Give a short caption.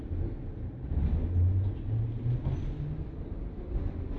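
Soviet-built 81-717-type metro car departing.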